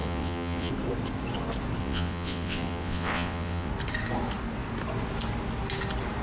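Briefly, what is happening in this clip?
Crisp fried food being bitten and chewed, with many scattered clicks of cutlery and dishes over a steady room hum.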